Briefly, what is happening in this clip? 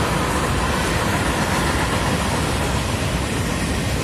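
Freight cars of a Florida East Coast Railway train rolling steadily past, steel wheels running on the rails.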